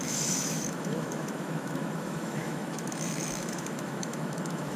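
Steady hiss of wind and water noise, with two short high whirring bursts from a spinning reel being cranked, near the start and about three seconds in, as line is wound in on a hooked trout.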